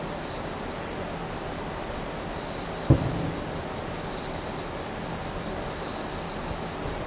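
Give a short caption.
A distant aerial firework shell bursting.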